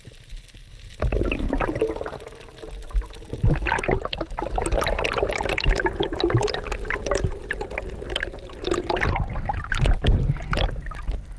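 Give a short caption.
Underwater sound of a freedive recorded by a camera in its waterproof housing.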